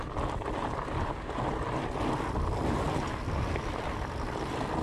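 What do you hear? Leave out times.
Fat bike's 4.8-inch-wide tyres rolling over rocky desert singletrack, with steady wind rush over the microphone and scattered clicks and rattles of gravel and the bike.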